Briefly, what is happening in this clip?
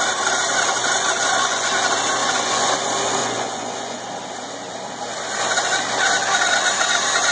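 Band saw running and cutting through a wooden plank, a steady hum under the noise of the blade in the wood.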